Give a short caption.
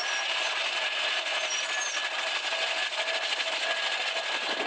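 Indistinct voices talking over a steady background noise that carries a faint, unchanging tone.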